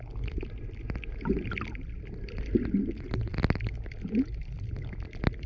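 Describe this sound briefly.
Underwater sound picked up by a camera in shallow sea water: a steady low rumble with many scattered clicks and crackles, and now and then a short gurgle.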